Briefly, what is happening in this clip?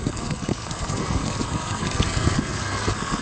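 Boat motor running at idle, steady and unbroken.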